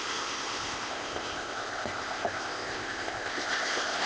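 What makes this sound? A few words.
rain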